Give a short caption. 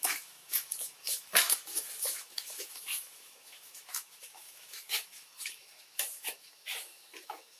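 Newborn macaque making short, irregular squeaks and clicks, a dozen or more.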